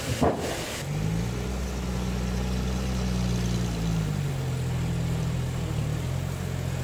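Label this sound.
forklift engine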